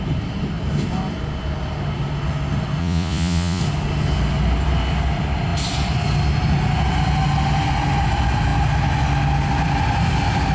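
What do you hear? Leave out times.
BNSF GE diesel freight locomotives passing close by.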